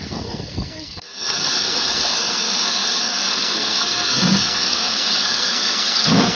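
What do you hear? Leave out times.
BR Standard Class 5MT steam locomotive starting away.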